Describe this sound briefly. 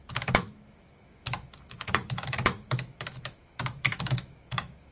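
Typing on a computer keyboard: runs of rapid key clicks broken by short pauses.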